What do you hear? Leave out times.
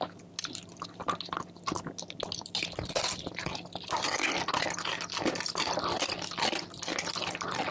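Shiba Inu chewing and biting a chicken foot.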